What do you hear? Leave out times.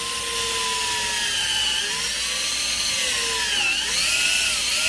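Cordless drill running with a small bit, drilling a pilot hole into the centre of a steel barrel wedge set in an axe handle. The motor's whine rises and dips in pitch as the bit loads up in the metal.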